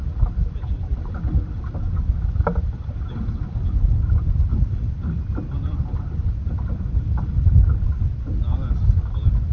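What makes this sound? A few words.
wind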